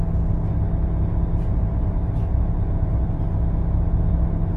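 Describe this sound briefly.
Volvo DH12 12-litre straight-six diesel of a Volvo B12BLE bus idling steadily in neutral, heard from the driver's cab.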